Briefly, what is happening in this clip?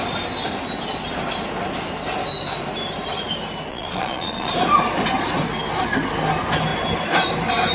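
BEML D155A crawler dozer on the move, its Cummins KT1150 six-cylinder diesel running under the high, scattered squealing and knocking of the steel tracks.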